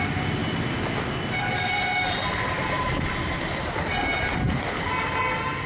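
Horns tooting, about three short blasts of several held pitches, over a steady low rumble. About four and a half seconds in comes a loud flap of wings as a pigeon lands.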